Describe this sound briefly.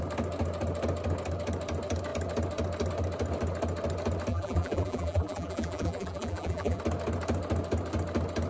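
Computerized sewing machine running steadily, sewing a single straight stitch through the layered fabric and napkin of an envelope, the needle going up and down rapidly without a break.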